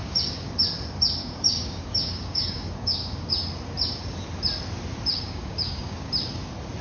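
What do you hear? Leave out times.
A bird calling: a long run of short, high notes, each sliding downward.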